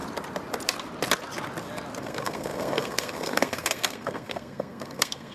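Skateboards on paving slabs: wheels rolling with a rough grinding noise, and tails popping and decks clacking down as flatground flip tricks are tried, with a quick run of sharp clacks near the end.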